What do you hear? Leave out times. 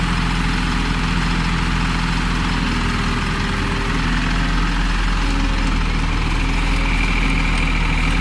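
Komatsu PC30 mini excavator's diesel engine running steadily while it works, with a few sharp metallic clanks now and then.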